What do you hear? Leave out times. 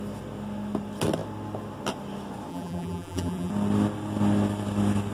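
A few light clicks of a metal spoon and fork against a glass dish.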